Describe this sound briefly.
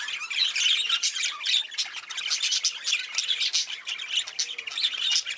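A flock of budgerigars chattering: many short chirps and squawks overlapping without a break.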